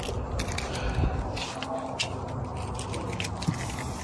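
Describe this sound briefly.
Handling sounds of a car door being opened and its inner door trim touched.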